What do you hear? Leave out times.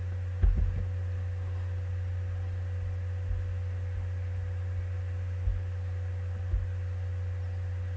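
Steady low hum carried on the recording, with a few short low thumps.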